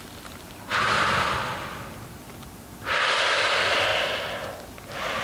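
Slow, close breathing through a cotton face mask: long airy breaths every couple of seconds, the loudest about three seconds in.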